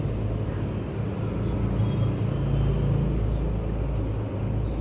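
Steady low background rumble with a hum, with no distinct events.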